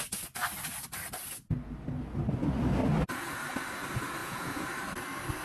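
A compressed-air blow gun fires a quick series of short blasts at a freshly drilled metal part in a milling-machine chuck. Then the milling machine runs steadily while a small drill bit cuts a hole in a metal shaft.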